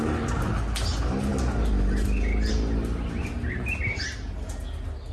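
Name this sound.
bird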